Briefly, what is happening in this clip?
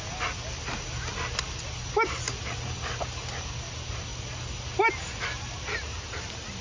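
A dog barking.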